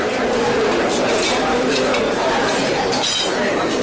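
Metal serving tongs clinking against stainless-steel chafing dishes and plates, several sharp clinks with a short ring, over indistinct chatter of voices.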